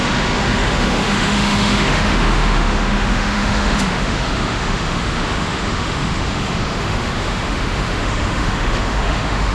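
Street traffic: car engines and tyres running on the road close by, with a steady low hum that stops about halfway through.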